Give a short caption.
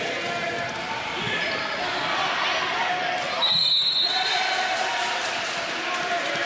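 Basketball bouncing on a hardwood gym floor during a game, with the voices of players and spectators carrying through the echoing hall.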